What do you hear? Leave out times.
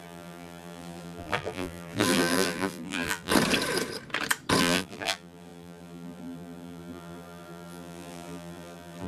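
Food processor run in short pulses, its blade churning a dry mix of flour, cornstarch, cocoa powder and sugar.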